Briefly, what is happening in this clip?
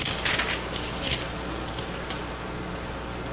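Thin Bible pages being leafed through at a lectern: faint crinkling rustles in three short clusters over a quiet room.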